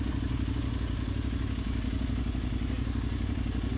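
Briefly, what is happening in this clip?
Adventure motorcycle's engine running steadily at low revs while the bike rolls slowly, heard close up from the bike itself, with fast even firing pulses.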